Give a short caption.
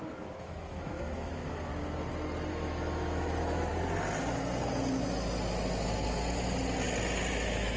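A John Deere 325G compact track loader's diesel engine running as the machine drives up close.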